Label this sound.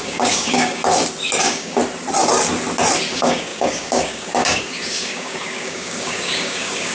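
spoon in pan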